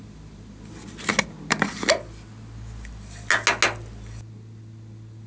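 Hard plastic container clicking and clinking as it is handled, in two quick clusters of knocks about two seconds apart, the second a run of three sharp clicks that are the loudest.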